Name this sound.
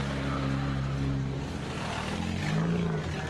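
car engine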